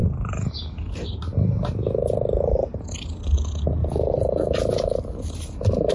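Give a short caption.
Orange tabby cat purring with pleasure.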